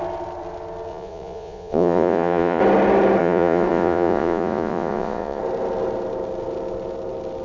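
A deep, bell-like metallic chime struck once about one and a half seconds in, its many overtones ringing out and fading slowly. An earlier strike is dying away before it.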